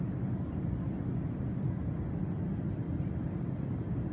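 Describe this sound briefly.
Airbus A380 cabin noise in flight: a steady, even low rumble of airflow and engines heard inside the passenger cabin.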